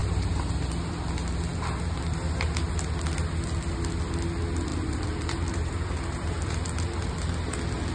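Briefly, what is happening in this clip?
Chicken and mutton skewers sizzling over glowing charcoal, a dense crackle with scattered sharp pops, over a steady low hum.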